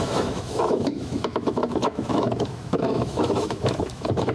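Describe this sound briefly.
Plastic door trim panel of a Volkswagen Mk7 Golf being pried and pulled off the door: continual scraping of plastic with many sharp clicks and knocks as its retaining clips are worked loose.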